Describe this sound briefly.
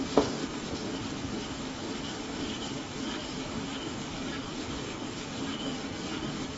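Edge Pro Apex sharpener's abrasive rubbed in quick strokes along the edge of an ESEE-4 knife blade, a faint scratchy rasping with a few light knocks.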